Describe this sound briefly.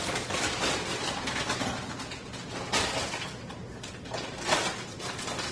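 Plastic vegetable bag crinkling and rustling in the hands, in irregular bursts.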